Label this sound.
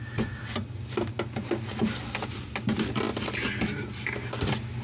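metal tools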